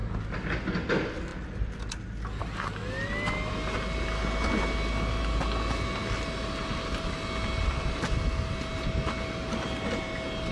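A motor spins up to a steady whine about two and a half seconds in and holds it at one pitch, over a low steady rumble and scattered clicks.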